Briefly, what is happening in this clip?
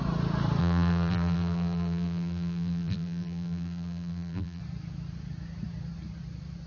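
A motor vehicle passing.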